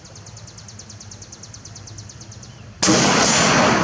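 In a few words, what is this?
rifle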